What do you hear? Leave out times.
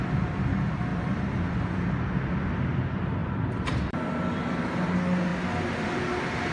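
Rubber-tyred Montreal Metro train rolling along the platform as it pulls into an underground station, a steady rumble of tyres and motors.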